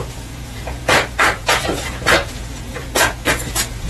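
A tarot deck being shuffled by hand: faint, short swishes of cards sliding over one another, about eight strokes in uneven groups.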